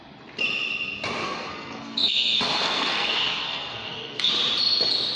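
Badminton rally on an indoor court: sharp racket hits on the shuttlecock, with high squeaks of players' shoes on the court floor starting suddenly several times.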